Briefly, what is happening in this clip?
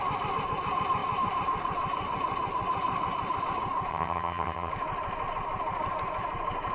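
Small engine of a motorized outrigger boat running steadily at cruising speed, its rapid even firing pulses unchanging throughout, with the hull pushing through choppy water.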